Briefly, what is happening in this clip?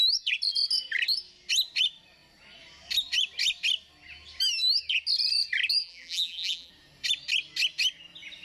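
Oriental magpie-robin (kacer) singing loudly in bursts of rapid, varied whistles and chattering notes, one phrase after another with short pauses between.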